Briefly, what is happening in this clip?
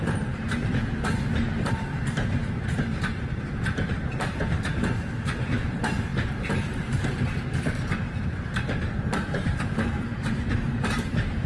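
Passenger train coaches rolling past: a steady, loud rumble of wheels on rail with a dense run of sharp clicks and clacks as the bogies cross the rail joints.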